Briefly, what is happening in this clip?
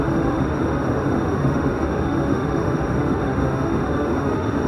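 Steady drone of an ATR 42-500's twin turboprop engines and propellers, heard from inside the cockpit, with a constant rush of noise and faint high steady whines.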